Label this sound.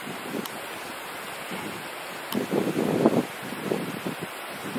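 wind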